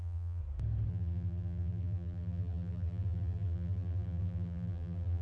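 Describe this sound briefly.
Truck driving.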